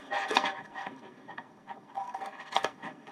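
Scissors snipping small wedges out of cardstock: a series of short cuts, with the paper handled between them.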